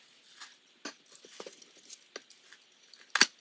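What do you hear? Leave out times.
Small handling clicks and taps: tweezers and fingertips working a small circuit board on a tabletop while threading fine wire through its cores.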